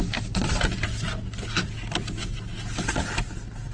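A paper instruction booklet being handled and bent close to the microphone: irregular light rustles and small taps.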